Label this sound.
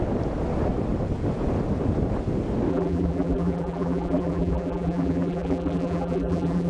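water spray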